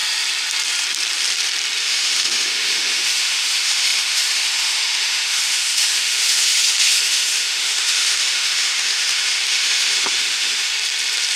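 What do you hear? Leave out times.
McConnel flail hedge cutter on a New Holland TS115 tractor chopping through a hedge: a steady hiss full of crackling as the flails shred twigs and branches, with a faint steady hum underneath.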